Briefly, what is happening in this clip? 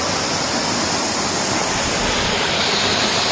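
Waterfall: a steady rush of falling water.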